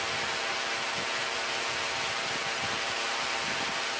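Multirotor drone's motors and propellers running steadily while it hovers, heard from on board: an even whirring hum with a strong hiss and no change in pitch.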